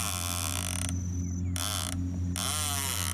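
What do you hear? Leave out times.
Baitcasting fishing reel being cranked.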